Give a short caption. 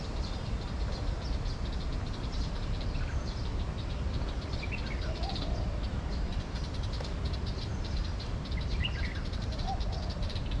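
Birds chirping on and off, short high calls scattered throughout.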